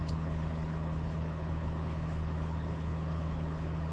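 Heavy farm machinery engine running steadily at constant speed, a low drone with no change in pitch.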